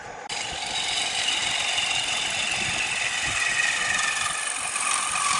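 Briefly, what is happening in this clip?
Wood lathe turning a wooden blank while a hand-held gouge cuts into it: a rough scraping hiss that swells and drops as the tool bites and lifts, over a faint steady hum from the lathe.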